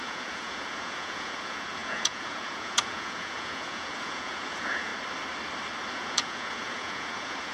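Steady background hiss, with three small sharp clicks about two, three and six seconds in as a rubber boot is worked onto a toggle switch by hand.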